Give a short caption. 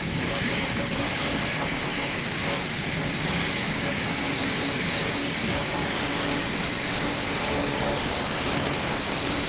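Twin General Electric J85 turbojets of a Cessna A-37 Dragonfly running as the jet taxis: a loud, steady, high-pitched whine over the rush of the engines.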